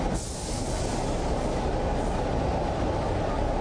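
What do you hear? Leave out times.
Electric locomotive-hauled passenger train pulling into a station platform: a steady rolling and wheel noise from the locomotive and coaches.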